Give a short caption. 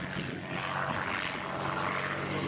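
Propeller-driven aircraft in flight, its piston engine giving a steady drone with a wash of noise that swells and fades as it passes.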